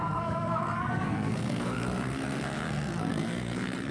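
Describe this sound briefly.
Several motocross dirt bikes racing, their engines revving with pitch rising and falling again and again as the riders open and close the throttle.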